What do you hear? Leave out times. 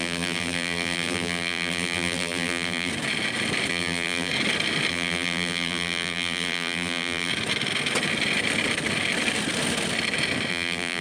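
Steady, loud rushing noise of an ice yacht's runners sliding over the ice at speed, mixed with wind on the microphone.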